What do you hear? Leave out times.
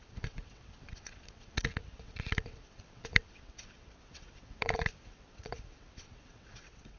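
Footsteps on loose scree: irregular crunches and sharp clinks of rock underfoot, a few of them ringing briefly.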